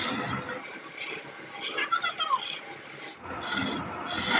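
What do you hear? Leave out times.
A steel turning chisel scraping and cutting into a wooden cylinder spinning on a lathe.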